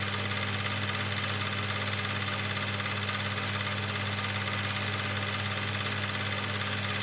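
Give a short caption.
Cine film projector running: a steady motor hum with a fast, even clatter of the film-advance mechanism.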